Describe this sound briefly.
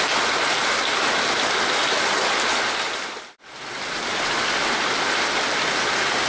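Steady heavy rain, an even hiss of falling drops.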